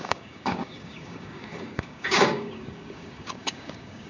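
A few light clicks and knocks, with a short louder scrape about two seconds in: the cover panel of the tower AC's outdoor unit being handled as it is opened.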